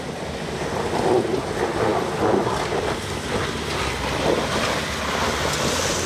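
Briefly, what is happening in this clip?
Mitsubishi L200 pickup crawling over rocks, its engine note rising and falling as the throttle is worked under load, over the crunch and scrabble of tyres on loose stones and dirt.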